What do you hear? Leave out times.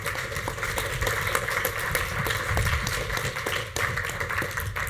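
Audience applauding.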